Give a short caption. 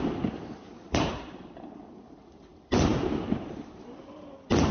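Aerial fireworks bursting overhead.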